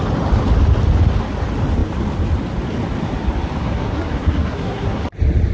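Wind buffeting the microphone over the wash of waves on a rocky shore. The sound cuts out for an instant about five seconds in.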